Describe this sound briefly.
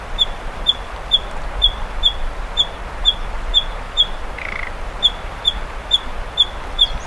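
Common nightingale calling.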